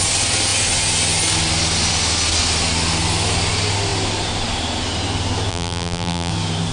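Steady low machine hum, with a high hiss over it that fades out about one and a half seconds in.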